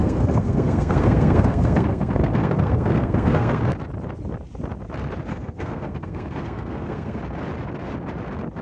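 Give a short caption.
Strong wind buffeting the phone's microphone.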